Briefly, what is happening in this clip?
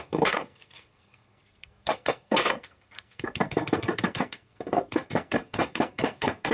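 Hammer striking a punch against an old steel vise body to drive out a pin.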